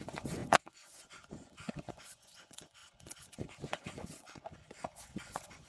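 Irregular clicks and knocks of a climber moving over rock: boots and metal climbing gear striking stone, with one loud sharp click about half a second in.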